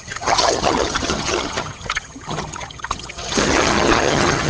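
Kayak paddle strokes on calm water: the blades dip in, splash and drip, swelling with each stroke.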